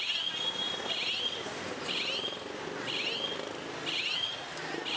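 Continuous crowd din with a shrill whistle-like sound repeating about once a second above it.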